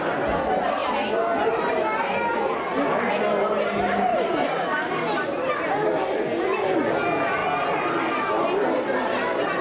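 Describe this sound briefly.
Many voices chattering at once in a large room, a steady hubbub of overlapping talk with no single speaker standing out.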